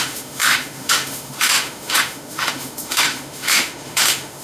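Hand-twisted pepper mill grinding pepper, one short grinding stroke about twice a second, about ten in all.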